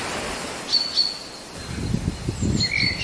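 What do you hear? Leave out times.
Birds calling outdoors.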